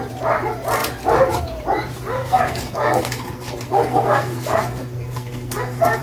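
A pack of German Shepherds crowded over food bowls, barking and yipping in many short overlapping calls, several a second, over a steady low hum.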